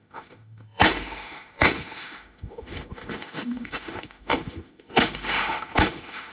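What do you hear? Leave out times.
Two pairs of shotgun shots at hand-thrown clay targets.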